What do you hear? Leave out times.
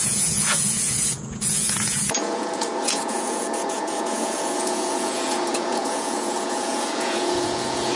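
Aerosol spray paint can spraying in a steady hiss.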